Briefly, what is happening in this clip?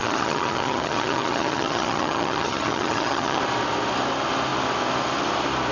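Unimog engine running steadily as the vehicle crawls up a steep muddy bank on a tow strap, its note rising and falling slightly.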